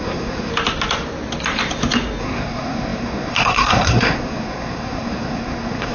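Typing on a computer keyboard in several short bursts of keystrokes, with pauses between them.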